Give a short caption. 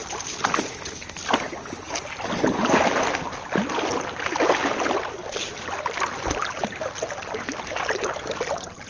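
Shallow lake water splashing and sloshing in irregular swells as a Jack Russell terrier wades and swims.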